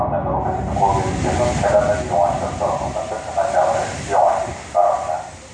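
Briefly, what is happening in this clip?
Seoul subway Line 2 train braking to a stop: loud, choppy running noise from the wheels and running gear.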